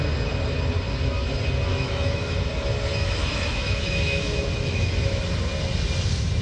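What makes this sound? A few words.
jet engine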